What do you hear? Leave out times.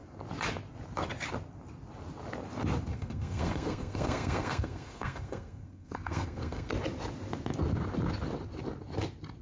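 Small cardboard box rustling, scraping and crunching in irregular bursts with sharp clicks as a kitten scrabbles and rolls about inside it and mouths its edges.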